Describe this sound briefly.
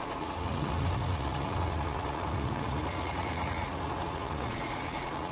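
Grinder motor running steadily with its abrasive wheel spinning, while a steel twist drill bit is pressed against it in repeated short touches, each a spell of high grinding hiss, to sharpen the bit's tip.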